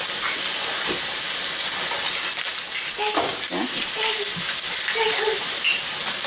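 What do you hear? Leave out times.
Seasoned ground meat sizzling in a pot while a spoon stirs it, with frequent short scrapes and knocks of the spoon against the pot.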